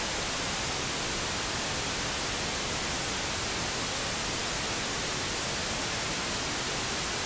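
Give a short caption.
Loud, steady hiss of static like white noise, even and unchanging, with no other sound heard through it.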